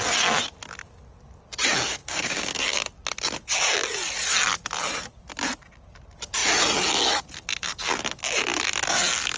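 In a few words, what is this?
adhesive tape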